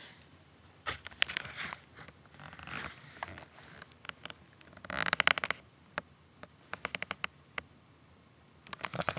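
Kitten rubbing and pawing against the recording device, its fur brushing close to the microphone: several bursts of scratchy rustling and rapid clicks, the loudest about four and a half seconds in.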